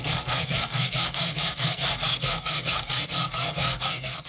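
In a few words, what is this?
torch and wire brush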